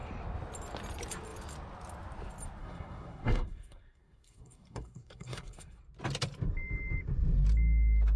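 A car door shuts hard about three seconds in, followed by keys jingling and a dashboard chime beeping about once a second. Near the end, the Acura RSX's four-cylinder engine (the 2006 Type S's, with a short ram intake and GReddy exhaust) starts and settles into a steady low idle, still cold.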